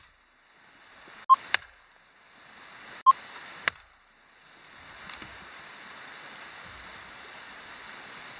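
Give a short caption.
Splitting axe striking rounds of firewood on a chopping block: sharp cracks, some in quick pairs.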